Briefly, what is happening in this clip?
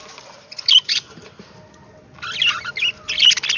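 Two budgerigars chattering and warbling.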